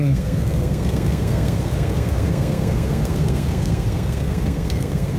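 Steady rain falling on wet ground and puddles, with a constant low rumble underneath.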